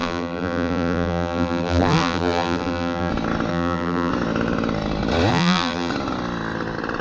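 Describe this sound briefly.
Petrol chainsaw cutting into a willow limb.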